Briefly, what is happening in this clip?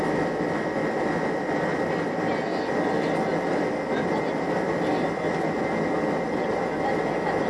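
Boeing 747 cabin noise during the climb after takeoff: the jet engines and the rushing airflow make a steady, unbroken noise, with a faint steady high tone over it.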